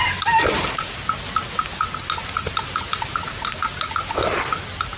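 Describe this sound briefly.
Buffalo chewing its cud.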